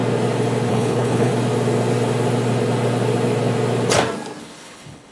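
Microwave oven running with a steady electrical hum. A sharp click comes near the end as the door is popped open, and the hum dies away.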